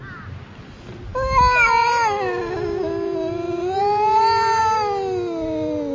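Cat yowling in a long, drawn-out caterwaul at another cat, a territorial threat call in a standoff before a fight. The pitch wavers through the call and slides down low at the end, after a brief short call a second before it starts.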